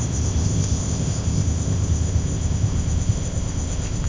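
Night insects chirping in a steady, rapid, evenly pulsed high trill, over a constant low rumble.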